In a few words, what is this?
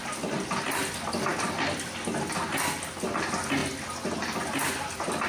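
hit-and-miss engine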